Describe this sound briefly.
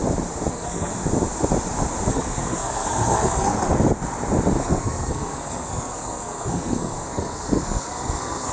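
Street traffic with wind buffeting the phone microphone, a gusty low rumble that rises and falls throughout.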